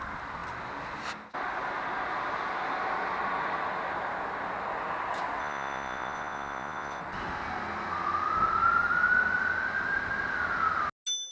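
Emergency vehicle siren wailing in slow rising and falling sweeps over a steady wash of city noise; the sound cuts off suddenly near the end.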